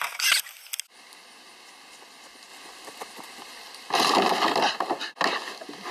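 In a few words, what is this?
body impact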